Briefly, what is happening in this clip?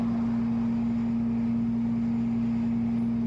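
Rollback tow truck running with a steady, even hum.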